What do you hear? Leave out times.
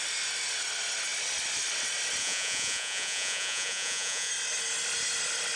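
Evolution EVOSAW180HD metal-cutting circular saw running under load, its blade cutting steadily through steel plate with an even, high-pitched whine.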